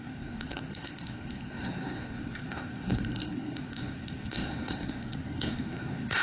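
Small plastic toy parts clicking and tapping in the hands as a Kinder Surprise capsule toy is fitted together. Scattered light clicks, then a louder sharp click near the end.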